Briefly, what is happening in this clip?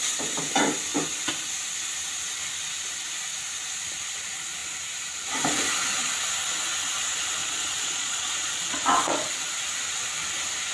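Grated carrots sizzling as they fry in ghee in a pan, a steady hiss throughout. A steel slotted spoon knocks against the pan now and then.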